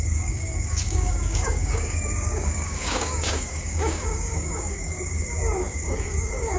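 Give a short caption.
Newborn Belgian Malinois puppies squeaking and whimpering while nursing, many short high squeaks throughout, over a steady low hum.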